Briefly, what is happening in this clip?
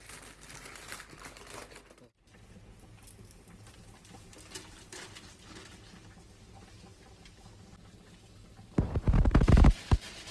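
Diced cured pork frying in a stainless steel pan, sizzling, with tongs stirring it.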